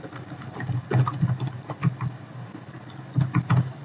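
Computer keyboard typing: faint, irregular keystrokes in short runs, with a few louder strokes near the end.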